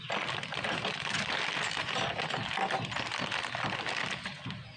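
Clear plastic bag crinkling and rustling as it is handled, a dense run of crackles that dies away near the end.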